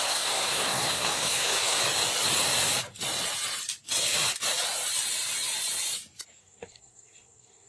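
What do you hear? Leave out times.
Paint being sprayed onto a pistol frame and slide.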